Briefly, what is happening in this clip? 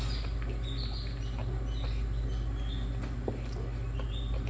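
Newborn Jack Russell terrier puppies squeaking while nursing.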